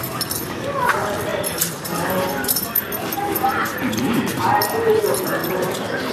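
A small cavapoo whining on the leash, a few short high whimpers, one falling sharply about a second in, over a steady murmur of indistinct voices in a large store.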